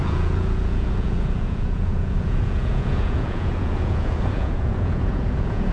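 Motorcycle engine running steadily while riding at an even speed, a constant low rumble with a faint steady tone, mixed with wind buffeting the microphone.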